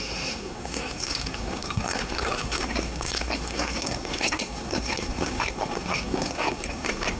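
A bite into a fresh rice-paper spring roll with shrimp and carrot, then chewing: many small, irregular wet clicks and crunches from the mouth.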